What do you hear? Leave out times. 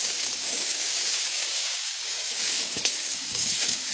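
Reed stems and leaves rustling and crackling as someone pushes through a reed bed, with scattered light snaps over a steady high hiss.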